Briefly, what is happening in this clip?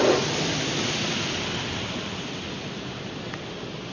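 High-pressure water jets of an in-bay automatic car wash spraying against the car, heard from inside the cabin.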